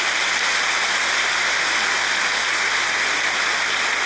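Large theatre audience applauding steadily after a punchline, a dense even clapping.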